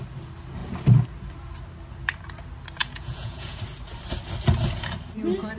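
Scattered knocks and clicks of things being handled and set down. The loudest is a dull thump about a second in, with a couple of sharp clicks near the middle and another thump near the end.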